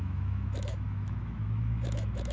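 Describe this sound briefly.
Ferrari sports car's engine running at low revs as it creeps out of a forecourt, a steady low drone, with a few short sharp clicks over it.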